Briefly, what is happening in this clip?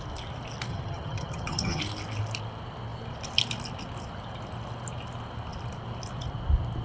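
Small wood campfire crackling, with sparse sharp clicks and pops, and light taps from a metal camp cup being handled, over a faint steady low hum.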